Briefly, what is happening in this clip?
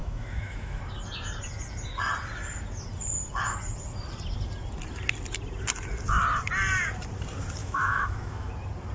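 A bird cawing.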